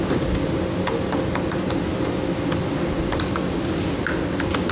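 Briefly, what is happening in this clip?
Keys of an Apple laptop keyboard being typed on, faint irregular clicks as a terminal command is entered.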